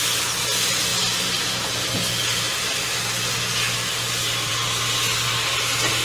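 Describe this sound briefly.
Rice-flour batter sizzling steadily as it is poured into the wells of a hot banh khot pan.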